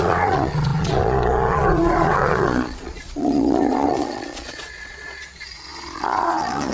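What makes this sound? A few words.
lion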